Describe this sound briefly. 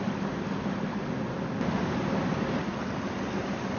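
Low steady drone of a large ship's diesel engines across the water, mixed with wind rumbling on the microphone.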